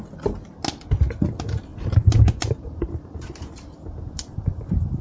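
Firewood sticks being handled and pushed into a wood fire under a wok: irregular clicks and knocks of wood with dull thuds, loudest a second or two in.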